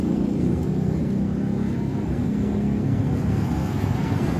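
Steady low rumble of road traffic, with motor vehicles running close by.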